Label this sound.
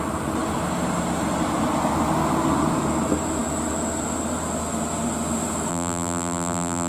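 dump truck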